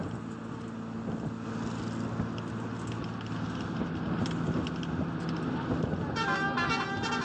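Steady drone of an engine, with a horn sounding for about a second and a half near the end.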